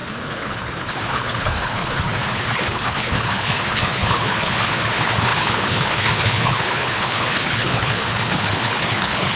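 Rushing stream water, a steady wash of noise that grows louder about a second in.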